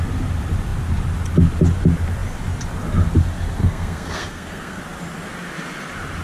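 Footsteps on an aluminium boat deck: a handful of soft, low thumps over a low steady hum, which fades away a little past the middle.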